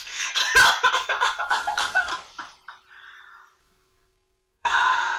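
People laughing in a burst of quick pulses that dies away by about three and a half seconds in, with a sharp knock about half a second in; another loud burst starts near the end.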